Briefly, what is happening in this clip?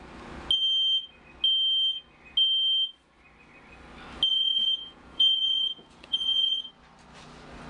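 Smoke detector alarm sounding the standard three-beep evacuation pattern, set off by the smoke of the burning furniture.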